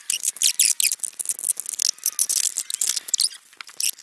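Hard plastic fan housings and a battery-box cover being handled and pulled apart: a quick, irregular run of clicks, scrapes and rattles, with a short lull near the end.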